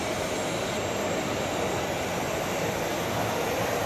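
Steady background din of a large, crowded exhibition hall: a continuous even roar with no distinct events standing out.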